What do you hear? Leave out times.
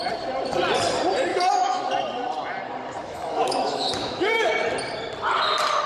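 Basketball game play on a hardwood gym floor: the ball bouncing, repeated sharp impacts, several short sneaker squeaks, and players' voices calling out, all echoing in a large hall.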